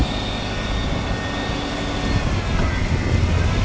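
Heavy diesel dump truck engine running with a steady low rumble, swelling slightly about three seconds in.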